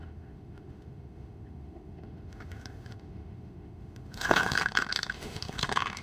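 A metal tin can clattering and scraping as it is moved on the ground, in a loud burst about four and a half seconds in and a shorter one near six seconds, after a stretch of faint background noise.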